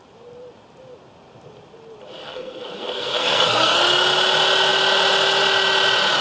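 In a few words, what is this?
electric drill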